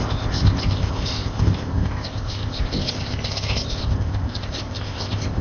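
Society finches chirping in a cage: clusters of short, quick, high chirps over a steady low rumble.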